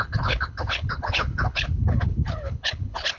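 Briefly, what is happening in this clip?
Partridge calling in a rapid, continuous run of clucking notes, over a fluctuating low rumble of wind on the microphone.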